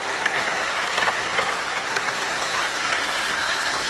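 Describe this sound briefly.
Model train running along the track: a steady rattling hum of small wheels and motor, with a few brief sharp noises along the way.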